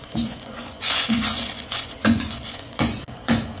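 A spoon stirring a simmering buffalo-honey sauce in a stainless steel pan, with about five sharp scrapes or knocks against the pan and a sizzling, bubbling hiss between them.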